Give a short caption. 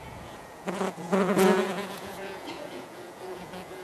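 Yellowjacket wasps buzzing in flight close to the microphone.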